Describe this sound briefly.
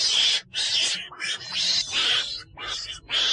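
Recorded calls of a chồn đèn, a small weasel-like Vietnamese carnivore.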